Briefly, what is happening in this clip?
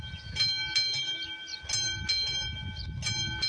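Classic level-crossing warning bell ringing continuously in steady repeated strokes, sounding together with the AŽD 71 flashing lights to warn that a train is approaching.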